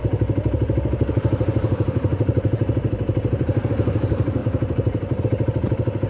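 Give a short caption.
Motorcycle engine idling with the bike at a standstill, a steady, even, rapid beat of exhaust pulses.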